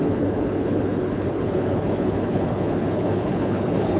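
Steady engine and road noise heard from inside a vehicle's cabin while it drives along.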